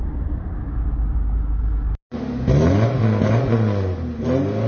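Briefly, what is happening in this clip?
1987 Alfa Romeo Spider 2000's twin-cam four-cylinder through a straight pipe in place of the rear muffler, with long 1965–74 exhaust manifolds.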